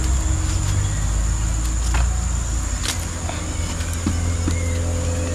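Steady high-pitched insect drone, with a low rumble underneath and a few sharp clicks.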